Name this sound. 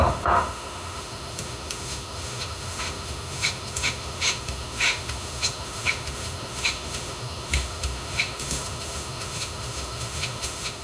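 fork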